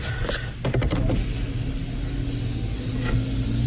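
A few sharp plastic clicks and knocks in the first second and a half, from the overhead switch and the phone being handled in the truck cab, followed by a faint steady low hum.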